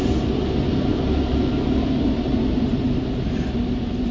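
Automatic tunnel car wash running, heard from inside the car: a steady, muffled rumble of water spray and wash machinery on the car body.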